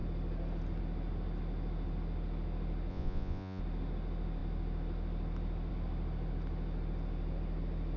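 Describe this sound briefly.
Steady low mechanical hum of running shop machinery.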